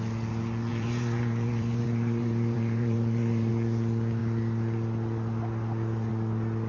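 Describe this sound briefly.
Gyroplane's pusher engine and propeller running.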